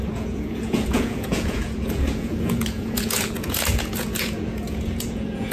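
Crinkling and crisp crunching as a chocolate sandwich biscuit is handled out of its packet and bitten into: scattered short sharp crackles, thickest between about a half and four and a half seconds in, over a faint steady hum.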